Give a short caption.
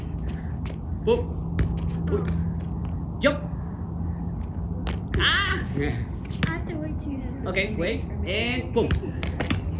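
Soccer ball being kicked and bouncing on concrete: a series of sharp thumps at uneven intervals.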